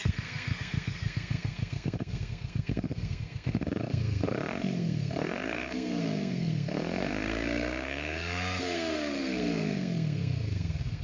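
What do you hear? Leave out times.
Kawasaki Z250's parallel-twin engine through an aftermarket stainless-steel and carbon-fibre slip-on exhaust: it starts up and idles softly. It is blipped several times.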